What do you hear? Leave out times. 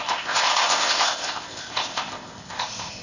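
Scuffling and rattling knocks as turkeys are handled against a crate and wire panels.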